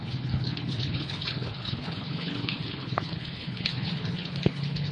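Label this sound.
motorcycle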